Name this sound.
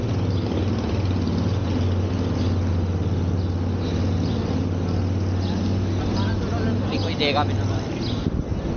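traffic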